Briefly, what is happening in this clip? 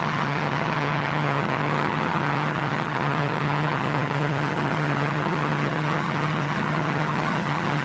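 Cars' engines and exhausts droning steadily at an even cruising speed inside a road tunnel, together with tyre and road noise; no revving or gear changes.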